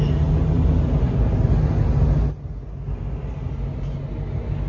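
Car engine running at low speed close by, a steady low rumble, as a car rolls slowly past. The sound drops suddenly in level about two and a half seconds in.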